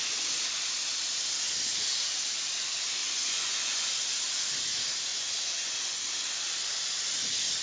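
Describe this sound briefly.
Gravity-feed paint spray gun hissing as compressed air sprays paint onto a car's sill in long steady passes.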